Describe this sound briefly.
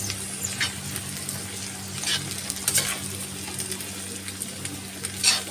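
Chickpeas, onion and capsicum frying in a metal kadai as they are stirred with a perforated steel spatula: a steady sizzle, with irregular scrapes of the spatula against the pan.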